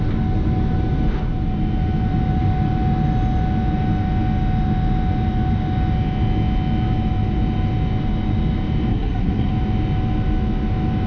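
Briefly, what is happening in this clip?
Boeing 777-300ER's GE90-115B engines at takeoff thrust heard from inside the cabin over the wing.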